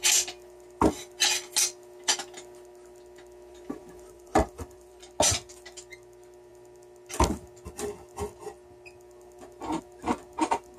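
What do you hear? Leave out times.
A wood clamp being tightened and handled on a wooden pool table rail apron: sharp knocks and clicks at irregular intervals, with quiet gaps between.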